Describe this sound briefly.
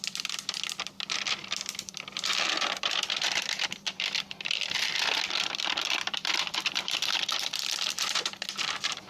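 Clear transfer paper being peeled off a vinyl stencil on a plastic disc while gloved hands press it down: a dense, irregular crackling and clicking of sticky plastic film lifting and crinkling.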